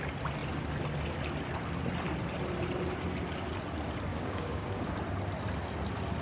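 Swollen river in flood rushing and swirling against the hull of a moored barge: a steady rushing water noise with a constant low rumble underneath.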